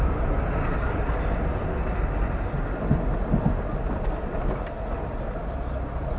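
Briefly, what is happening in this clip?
Car driving: steady engine and tyre rumble from the road.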